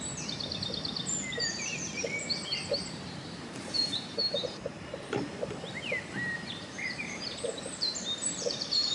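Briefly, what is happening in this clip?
Small songbirds chirping and trilling.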